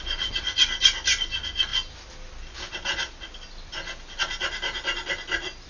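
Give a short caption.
Small hand file scraping back and forth on the edge of a sheet-steel piece clamped in a bench vise, in runs of quick strokes with short pauses between. A high ringing note rides on the strokes.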